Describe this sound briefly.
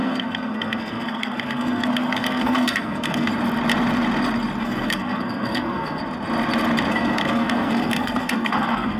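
Off-road rally car heard from inside the cockpit while driving on a dirt track: the engine runs under load beneath a dense stream of clicks and rattles from the stripped-out cabin and the rough surface.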